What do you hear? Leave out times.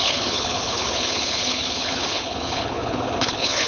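Homemade engine-driven circular saw bench (gergaji srekel) running steadily.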